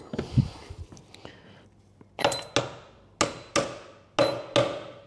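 Hammer blows on metal as a gearbox part is driven home during reassembly: light handling clicks at first, then from about two seconds in, seven sharp blows in pairs about a second apart, each leaving a short metallic ring.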